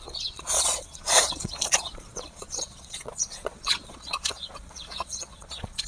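People eating spicy instant noodles close to the microphone: a couple of slurps about half a second in, then chewing with many small wet mouth clicks.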